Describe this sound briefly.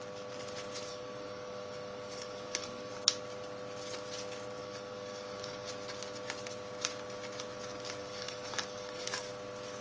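Folded paper crinkling and rustling as fingers crease and shape an origami model, with scattered small crackles and clicks, a couple of them sharper, over a faint steady hum.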